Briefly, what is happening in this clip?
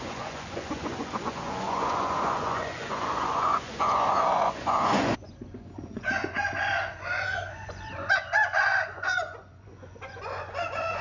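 Bantam roosters crowing.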